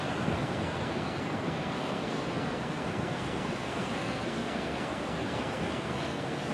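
Steady, noisy rumble of a GE C30-S7 diesel locomotive creeping up to a street grade crossing, mixed with the sound of cars and a motorcycle crossing the tracks.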